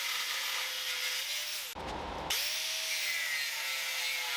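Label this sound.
power tool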